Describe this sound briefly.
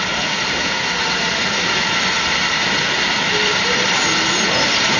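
LMS Ivatt Class 4MT 2-6-0 steam locomotive No. 43106 and its coaches approaching at low speed, a steady running noise growing slowly louder as the train nears. A few high bird chirps sound over it.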